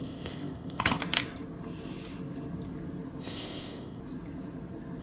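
A quick cluster of light clinks on glass about half a second in, with a brief high ring, over a faint steady background hum.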